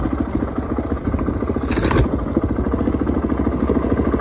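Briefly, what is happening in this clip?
Dirt bike engine running on a rough trail.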